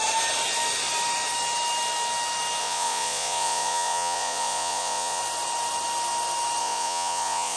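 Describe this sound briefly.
Electric balloon pump switching on and running steadily, a high motor whine over rushing air as it inflates a squishy toy.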